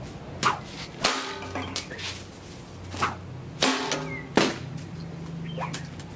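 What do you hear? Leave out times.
Homemade 5.5-foot paracord bullwhip cracking: four sharp, loud cracks.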